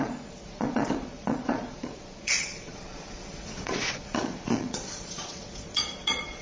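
Metal spoon tapping and scraping against a glass mixing bowl and bagel halves while scooping and spreading a soft cheese and smoked salmon spread. It makes a series of light, irregular clicks and taps, the sharpest about two and a half seconds in, and a couple near the end ring briefly like a spoon on glass.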